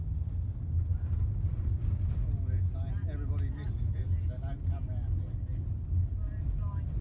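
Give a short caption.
Steady low rumble of a vehicle's engine and tyres heard from inside the cab while driving a rough single-track road.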